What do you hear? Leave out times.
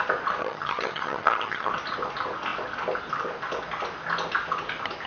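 Two puppies pawing and nosing at the base of an appliance on a tiled floor. The sound is a faint, continuous run of small irregular clicks and scrapes.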